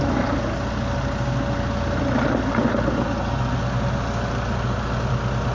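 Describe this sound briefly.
Engines idling steadily: the lifeboat launch tractor and the lifeboat's outboard motors.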